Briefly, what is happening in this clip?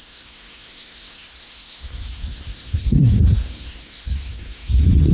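Insects trilling steadily in a high, fast-pulsing chorus. A few short low rumbles break in.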